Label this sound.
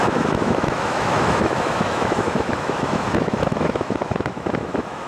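wind noise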